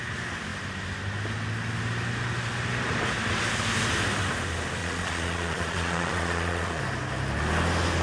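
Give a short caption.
Toyota 4Runner SUVs driving off along a snowy road, their engines rising and stepping in pitch as they accelerate, with a steady rush of noise underneath.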